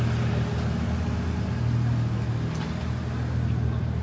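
A motor vehicle's engine running nearby with a steady low hum, over the general noise of street traffic.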